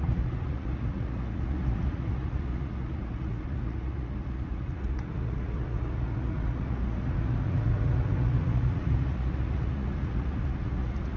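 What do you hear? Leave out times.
Porsche Macan Turbo's twin-turbo V6 heard from inside the cabin.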